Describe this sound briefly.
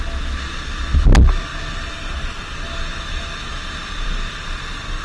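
Motorcycle riding along a street: a steady low rumble of engine and road noise.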